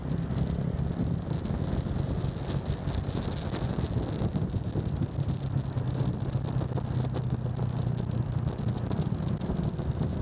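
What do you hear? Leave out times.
Motorcycle ride in city traffic heard from a camera on the moving bike: a steady low engine drone under continuous wind rush on the microphone, with a few sharp clicks.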